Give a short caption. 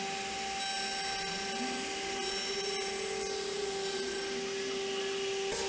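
CNC router spindle running with a steady high whine while a half-inch round-nose cutter makes a finishing pass on a padauk ring.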